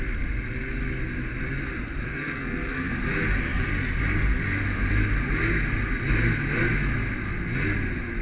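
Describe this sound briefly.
Ski-Doo snowmobile engine running while riding through deep fresh snow.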